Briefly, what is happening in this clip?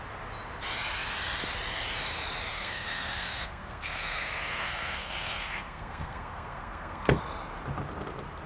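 Aerosol spray paint can spraying in stop-start bursts.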